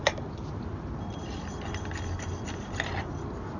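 LED bulb being handled and unscrewed from a ceiling fan light-kit socket: two sharp clicks near the start, then faint scraping and small ticks as the bulb's base turns out of the socket threads.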